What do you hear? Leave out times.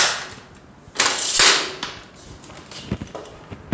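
Legs of a four-legged folding easel being extended one at a time: the leg sections slide out with a brief scrape and snap into place with sharp clicks, about five in all.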